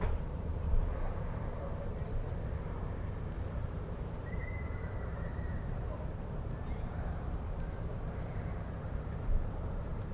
Bedford Railway Station, Platform 4.